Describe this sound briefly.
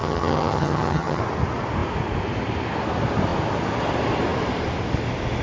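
Ocean surf washing onto a sandy beach, with wind buffeting the microphone in low gusts.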